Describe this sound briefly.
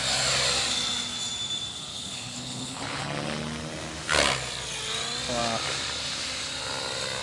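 Electric 3D RC helicopter in flight: a steady rotor whir and high motor whine that rise and fall in pitch as it manoeuvres, with a few short loud rushes of noise.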